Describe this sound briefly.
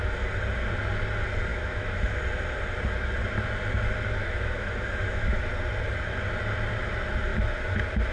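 Caterpillar 140M Series 2 motor grader running steadily while grading dirt, heard from inside the cab: a low engine drone with a steady higher hum over it. A few sharp clicks or knocks break in.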